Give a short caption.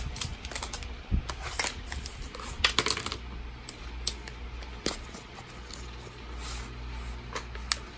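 Handling of a spiral notebook with a kraft card cover.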